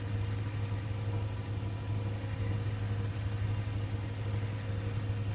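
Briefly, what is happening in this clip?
Valve refacing machine running, its electric motor humming steadily while the grinding wheel cuts the face of a diesel engine valve, with a high grinding hiss that comes and goes.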